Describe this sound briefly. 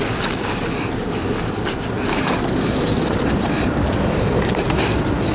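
Camera handling noise: a rumbling rustle, growing louder, with scattered knocks and clicks as the handheld camera is carried and rubs against clothing.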